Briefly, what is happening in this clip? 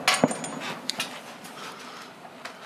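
Fireworks going off: several sharp bangs at irregular intervals.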